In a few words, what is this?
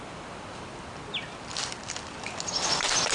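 turkey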